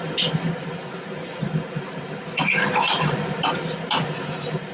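Melted ghee frying under bread toast in a hot nonstick pan, giving sparse small crackles and pops, a little cluster of them in the middle and the sharpest click just before the end.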